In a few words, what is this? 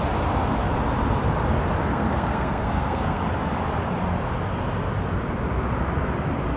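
traffic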